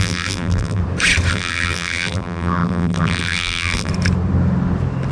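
Spinning reel being cranked to retrieve a cast jig, a soft rubbing whir that comes in several short spells.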